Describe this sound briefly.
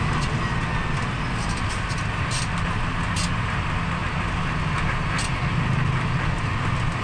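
Bus engine running steadily with road noise, heard from inside the moving bus as a low, even drone.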